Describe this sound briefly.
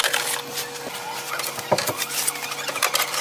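Unboxing noises: irregular rustles, scrapes and clicks as scissors cut the tape on a cardboard printer box, the flaps are opened and packing tape is pulled off the printer.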